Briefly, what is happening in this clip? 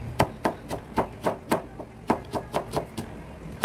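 Kitchen knife slicing carrot into long strips on a plastic cutting board.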